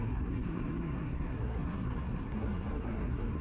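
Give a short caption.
BMW G310GS single-cylinder motorcycle engine running at low road speed, heard from the rider's position along with wind noise.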